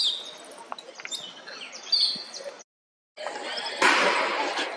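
Short high chirping calls over a faint outdoor hiss. The sound cuts to total silence for about half a second near the middle. A louder burst of rushing noise follows about a second later.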